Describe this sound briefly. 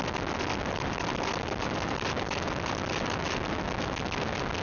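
Motorcycle riding at a steady cruising speed, heard from a bike-mounted camera: wind rush over the microphone mixed with the engine's steady drone, recorded too loud so it sounds harsh.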